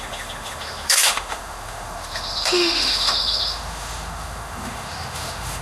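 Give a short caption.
Small birds chirping, with quick trills a couple of times, over quiet outdoor background.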